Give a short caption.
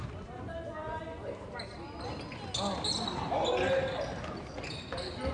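Basketball bouncing on a hardwood gym floor around a free throw, a few separate bounces, with people's voices calling out in the gym.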